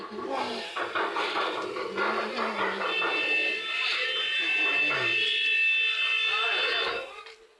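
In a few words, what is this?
voices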